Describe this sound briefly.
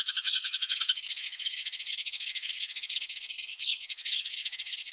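A flock of sparrows chattering, with many fast overlapping chirps in a dense, unbroken chorus: a sparrow flock call.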